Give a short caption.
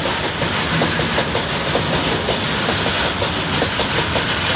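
Freight train of loaded open wagons rolling past at close range, steel wheels running over the rails in a steady, unbroken clatter.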